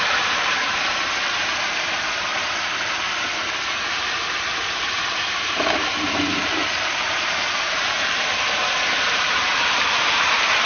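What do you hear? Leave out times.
Chopped brinjal and tomato pieces sizzling in oil in an aluminium kadai, a steady hiss.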